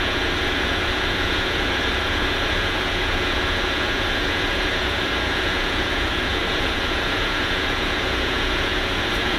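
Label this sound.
background noise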